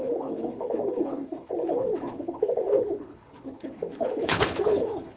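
Domestic pigeons cooing, several birds overlapping in a steady warbling chorus. A short burst of noise breaks in about four seconds in.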